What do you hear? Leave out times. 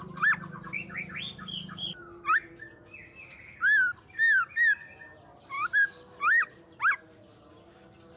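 Female white-rumped shama singing: loud, arched whistled notes, often in quick groups of three or four.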